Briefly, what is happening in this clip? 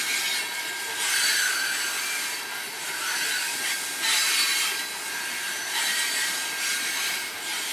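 Freight train cars rolling past on the rails.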